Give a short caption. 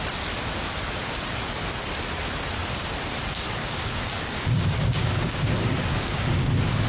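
Steady rain, an even hiss with scattered sharp drop ticks.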